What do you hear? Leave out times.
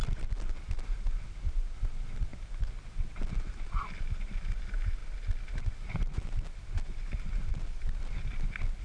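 Mountain bike rattling and jolting over a rough, rocky dirt trail, with constant irregular knocks and clatter from the frame and parts. A heavy low rumble of wind buffets the camera microphone.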